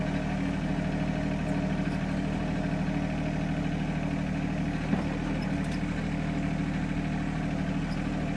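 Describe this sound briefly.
Diesel engine of a Mahindra compact tractor with front loader running steadily at low revs, heard from the driver's seat.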